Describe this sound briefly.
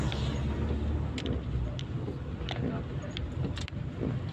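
Car driving in heavy rain, heard from inside: a steady low engine and road rumble with irregular ticks of raindrops striking the windshield and body.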